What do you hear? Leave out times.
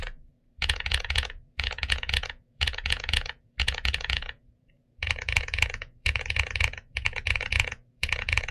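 Typing on an XVX M68 mechanical keyboard with a walnut wooden case, Medium Purple switches and MOA-profile dye-sub PBT keycaps.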